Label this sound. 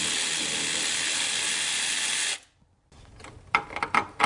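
electric ratchet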